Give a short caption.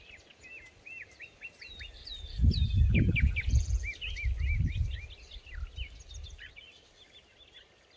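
Several songbirds singing and chirping at once.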